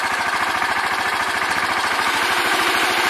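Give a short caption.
A quad ATV's engine idling steadily, with an even, fast low pulse.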